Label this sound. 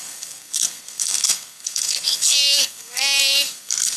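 child voice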